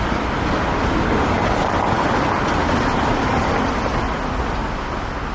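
City street traffic: a vehicle passes, its sound swelling to a peak about one and a half seconds in and fading, over a steady low rumble.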